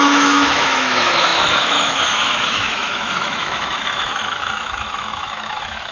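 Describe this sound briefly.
Angle grinder skimming the face of a brake disc that an electric golf-cart motor is spinning.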